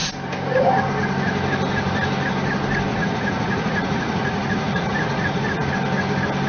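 Metal lathe running with an end mill in the chuck, milling steel on a light finishing pass: a steady machine hum with a fast regular ticking from the cutter. Near the start come two short hisses about half a second apart.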